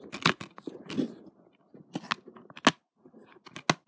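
Handling noise: a string of sharp clicks and knocks with soft rustling between.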